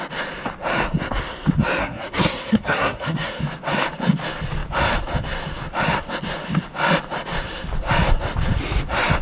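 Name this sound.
breathing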